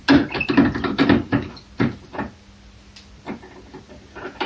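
Metal clicks, knocks and scrapes of hand tools as an adjustable wrench is worked on an adjustable hand reamer set through a bushing clamped in a vise. A quick cluster comes in the first two and a half seconds, then a few scattered clicks.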